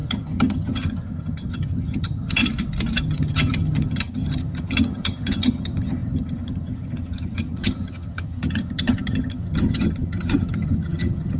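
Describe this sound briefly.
Irregular metal clicks and clinks as a C-clamp is fitted against a rear disc brake caliper, over a low rumble.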